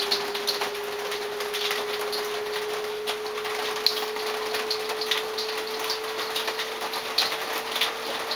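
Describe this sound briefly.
Electric lift motor of a converted Adec dental chair whining steadily as it raises a motorcycle, its pitch creeping slightly upward.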